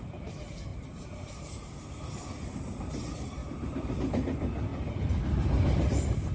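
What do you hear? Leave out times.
KiwiRail freight train's curtain-sided wagons rolling past close by: a continuous rumble of steel wheels on rail with scattered clacks and a faint wheel squeal.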